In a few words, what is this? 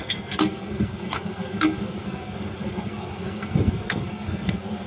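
hammer and drift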